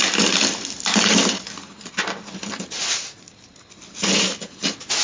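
Expanded clay pebbles clattering against each other and the plastic container as they are poured and pressed around a hydroponic net cup. The rattling runs for about two seconds, then comes in a few shorter bursts.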